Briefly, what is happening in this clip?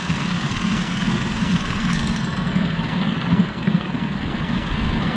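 A miniature live-steam tank locomotive hauling a ride-on passenger car along a ground-level track, heard from the car: a steady, loud running rumble and clatter of wheels on the rails.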